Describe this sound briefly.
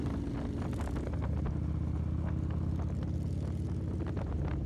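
Motorcycle engine running on the move, a steady low rumble, with wind buffeting the microphone in gusts.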